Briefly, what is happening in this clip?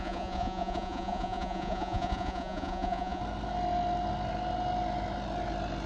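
Massey Ferguson 375 tractor's four-cylinder diesel engine running steadily under load while pulling a tine cultivator through the soil.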